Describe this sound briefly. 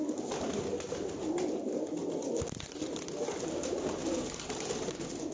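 A large flock of domestic pigeons cooing together in a dense, unbroken chorus.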